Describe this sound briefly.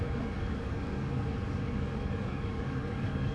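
Tractor engine running steadily under planting load, heard from inside the closed cab: an even low drone with a constant hum over it.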